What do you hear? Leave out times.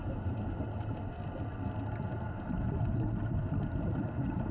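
Underwater recording of a boat engine's steady drone carried through the water: a low rumble with a few faint steady tones above it.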